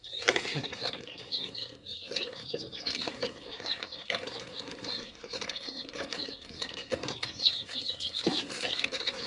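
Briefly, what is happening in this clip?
A crowd of newly hatched chicks peeping continuously: a dense chorus of short, high cheeps, each falling in pitch. A few sharp knocks come through.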